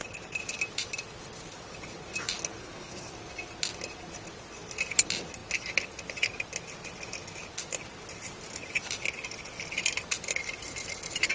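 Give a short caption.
Screws being undone from a sheet-metal equipment cover.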